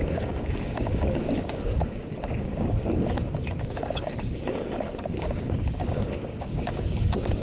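Mountain bike rolling over a bumpy dirt trail: tyre rumble with irregular knocks and rattles of the bike over the bumps.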